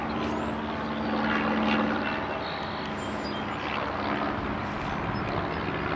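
Steady drone of highway traffic, with an engine hum from a passing truck loudest about one and a half seconds in.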